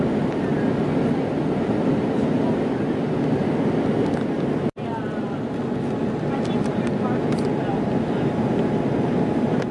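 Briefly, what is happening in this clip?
Steady jet airliner cabin noise, the engines and rushing airflow heard from a window seat during the descent.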